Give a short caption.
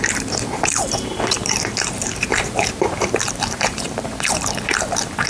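A person chewing fruit-shaped yanggaeng (sweet bean jelly) with the mouth closed: a steady run of wet mouth clicks and chewing sounds.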